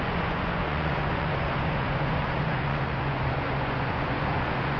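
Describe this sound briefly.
Motorcycle engine accelerating.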